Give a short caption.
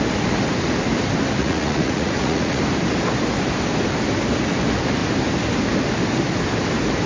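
Waterfall rushing: a loud, steady roar of falling water.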